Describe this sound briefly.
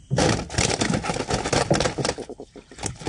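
Water splashing and sloshing.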